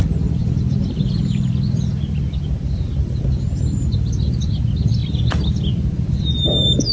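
Golf chip shot: one sharp click of the iron striking the ball about five seconds in, with a fainter click near the start. Birds chirp over a steady low outdoor rumble, with a burst of bird trills near the end.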